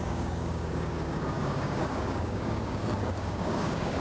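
Sea Ray 240 Sundeck's 350 Mag V8 sterndrive engine coming off the throttle as the boat slows from cruising speed. Its steady note loosens about a second in, under a constant rush of wind and water.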